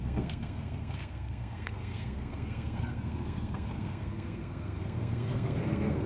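Heavy dump truck's diesel engine running close by with a steady low rumble that grows louder about five seconds in, as the loaded sand truck is manoeuvred into position.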